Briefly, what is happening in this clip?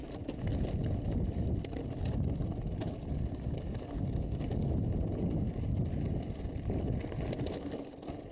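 Mountain bike rolling over loose volcanic gravel and lava rock.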